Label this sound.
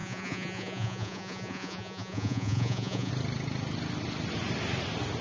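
vehicle engine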